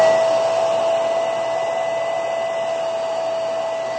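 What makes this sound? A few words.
balloon pump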